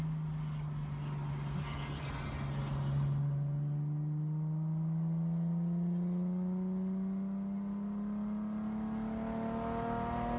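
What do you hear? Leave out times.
A car's engine heard from inside the cabin at track speed, running steadily and rising and falling in pitch several times as the car accelerates down the straights and slows for corners.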